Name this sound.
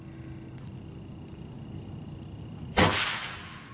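air rifle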